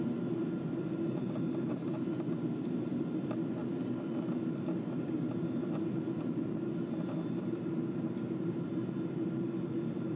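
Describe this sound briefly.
Boeing 777-200 cabin noise in flight, heard from a window seat by the wing: a steady, even roar of jet engines and airflow, deep and constant, with a few faint steady hums above it.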